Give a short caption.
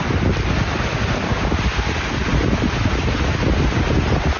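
Steady rain falling.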